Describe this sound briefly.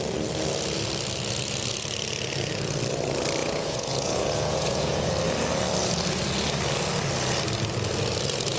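Several racing riding lawn mowers' small engines running together.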